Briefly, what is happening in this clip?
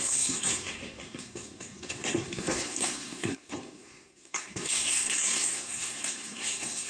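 Dry cat food clattering in a stainless steel bowl as the bowl is moved over a tile floor.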